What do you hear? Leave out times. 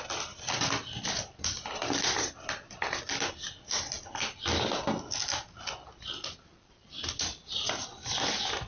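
Sheets of paper being folded and creased by hand: faint, irregular rustling and crinkling with short taps, in quick uneven bursts.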